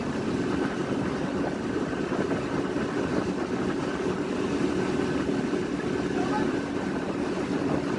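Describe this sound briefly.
Motorboat engine running steadily at speed, with water rushing past the hull and churning in the wake.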